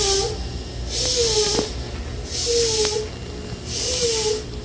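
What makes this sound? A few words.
hiss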